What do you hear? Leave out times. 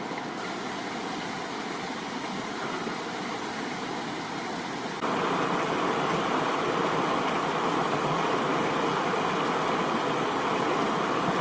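Spring-fed stream water rushing and splashing over rocks in a steady rush.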